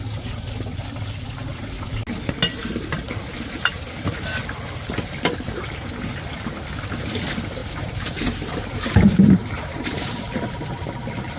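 Rice being stirred with a long bamboo stick in a metal pot over a wood fire: scattered light ticks and scrapes, with one louder knock about eight and a half seconds in.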